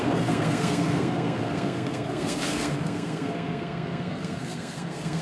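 Steady mechanical drone with a faint hiss, heard from inside a car cabin as the car leaves an automatic car wash; a brighter hiss swells briefly twice, and the whole sound slowly fades.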